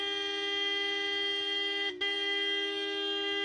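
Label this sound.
horn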